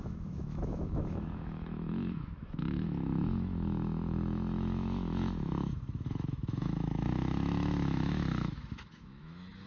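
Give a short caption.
Dirt bike engine running and revving on a trail, its pitch rising and falling with the throttle.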